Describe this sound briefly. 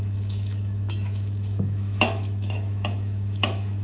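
A hand mixing and kneading besan (gram flour) dough in a steel bowl, with a few sharp clicks of hand against the bowl over a steady low hum.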